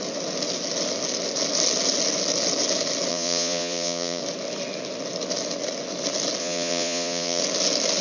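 A steady rushing hiss that swells a little about one and a half seconds in and again near six and a half seconds in.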